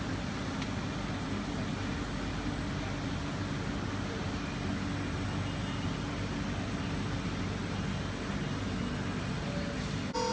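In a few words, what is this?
milling machine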